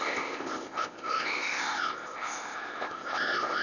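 Electric drive motor and gears of a Vanquish H10 Optic RC trail buggy whining as it crawls over rock, the pitch wavering up and down with the throttle, with a knock about a second in.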